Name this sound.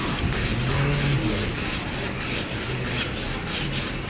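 crayon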